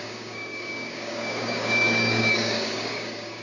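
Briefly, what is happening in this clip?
Kirby Ultimate G Diamond Edition upright vacuum cleaner running on carpet.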